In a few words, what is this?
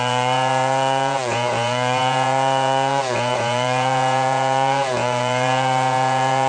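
chainsaw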